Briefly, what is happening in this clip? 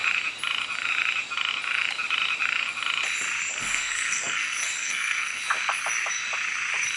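Many frogs calling at once in a dense, rapidly pulsing chorus.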